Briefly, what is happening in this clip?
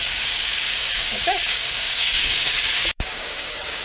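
Oyster mushrooms sizzling steadily in hot olive oil in a stainless steel frying pan.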